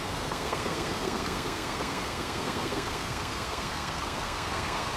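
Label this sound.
wind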